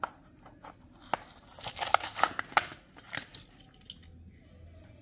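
Clear plastic blister pack of a die-cast toy car being pried and torn off its cardboard backing card: a run of sharp plastic crackles and clicks, densest about one and a half to two and a half seconds in.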